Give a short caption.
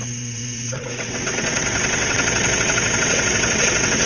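Singer 237 sewing machine stitching through several folded layers of heavy upholstery fabric.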